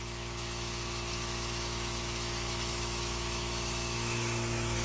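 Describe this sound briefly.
Benchtop wire EDM running a cut through aluminium: a steady high hiss of sparking over the constant hum of the machine.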